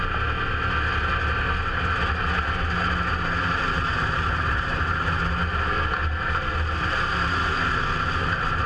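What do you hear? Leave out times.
IMCA Modified race car's V8 engine running steadily, heard from inside the cockpit, its revs rising and falling slightly as the car rolls along the dirt track.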